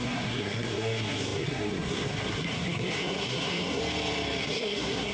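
Car engines running steadily, their pitch rising and falling slightly in the second half.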